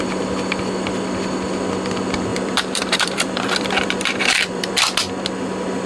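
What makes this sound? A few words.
cassette player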